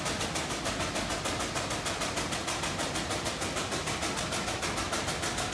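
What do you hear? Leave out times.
Steam traction engine working hard under load as it pulls a weighted sled, its exhaust chuffing in a rapid, steady beat.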